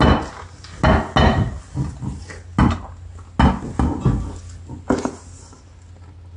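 Kitchen utensils knocking and scraping as a thick whipped-cream mixture is worked out of a stainless steel mixing bowl into a glass baking dish: about six sharp, irregular knocks, with the last one a little after five seconds in.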